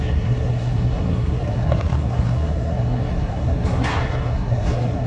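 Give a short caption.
Steady low background rumble of room noise.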